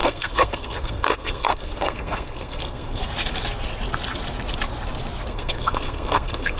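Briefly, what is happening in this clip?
Close-miked chewing and biting of red-braised fatty pork.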